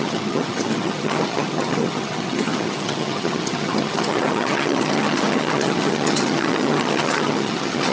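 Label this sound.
rain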